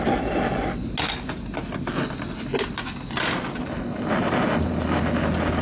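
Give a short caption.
Handheld gas-cartridge blowtorch hissing while it heats aluminium for brazing with a low-temperature aluminium rod.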